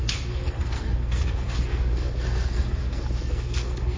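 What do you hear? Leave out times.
Steady low hum of a large sports hall's room tone, with a few faint scattered knocks and rustles.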